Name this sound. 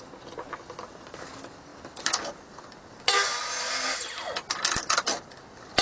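mitre saw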